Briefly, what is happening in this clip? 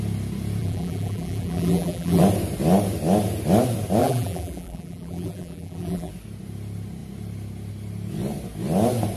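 Yamaha MT-09's inline three-cylinder engine through a Remus aftermarket exhaust, on its stand, idling steadily and revved in quick throttle blips.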